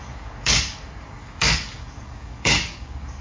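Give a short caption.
A Derringer kukri chopping into an upright softwood stick.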